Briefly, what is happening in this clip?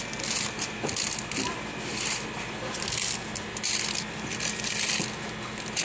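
Irregular clicks, knocks and crackling from items being handled around a metal wire cart, over a steady low hum.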